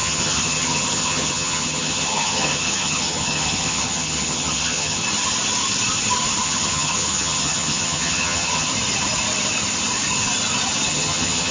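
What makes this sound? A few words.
band saw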